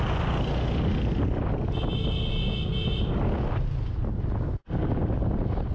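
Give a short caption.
Motorcycle engine running under load as the bike rides along a rough dirt road, with wind buffeting the microphone.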